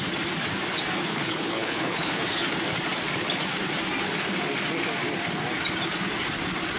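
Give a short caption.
Steady rumble and rattle of a miniature railway train under way behind the miniature steam locomotive 61003 Gazelle, its wheels running along the track.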